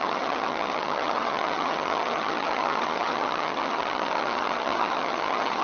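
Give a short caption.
A steady rushing noise.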